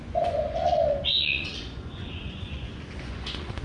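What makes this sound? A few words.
dove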